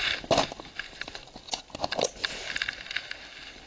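Fishing gear being handled in an inflatable packraft: scattered clicks and knocks of hard plastic, with rustling. The two sharpest knocks come about half a second in and just after two seconds.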